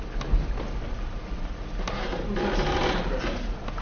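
Handling noise from a hand-held microphone being passed to an audience member: a low rumble with scattered knocks and clicks, and a louder rustle about two seconds in.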